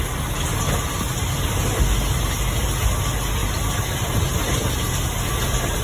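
Steady low hum with a hiss of moving water, the running pumps and aeration of a koi pond.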